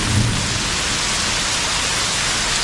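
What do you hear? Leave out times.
Steady rain falling in a thunderstorm.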